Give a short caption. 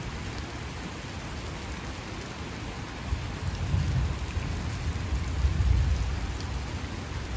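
Steady rain falling, with rolling thunder.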